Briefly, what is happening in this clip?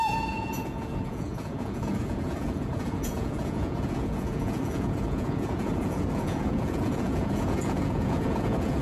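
Passenger train rolling slowly along a station platform.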